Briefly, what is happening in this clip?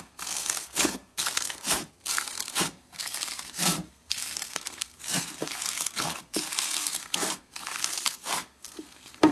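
Thick, porous slime being squeezed and kneaded by hand, giving crackling, crinkly squelches as air pockets are pressed out.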